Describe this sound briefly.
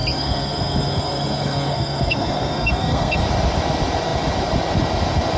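Small DC spindle motor running steadily on a bench power supply, a continuous mechanical whir with a thin high whine.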